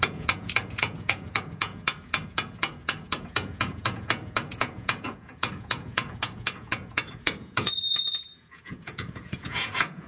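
Hammer striking a steel punch to drive out a rear leaf-spring shackle bolt on a Toyota Tacoma: a fast, even run of metal-on-metal blows, about four a second, for some eight seconds. Then come a few clinks and ringing metallic tones.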